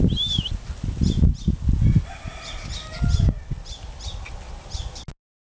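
Knife chopping pork on a wooden chopping board: dull knocks in quick clusters. Birds chirp, and a rooster crows about halfway through. All sound drops out briefly just before the end.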